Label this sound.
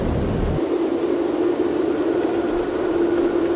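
car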